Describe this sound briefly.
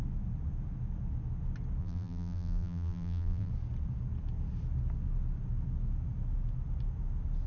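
Steady low rumble of tyre, road and engine noise heard inside the cabin of a Hyundai Santa Fe V6 cruising at motorway speed.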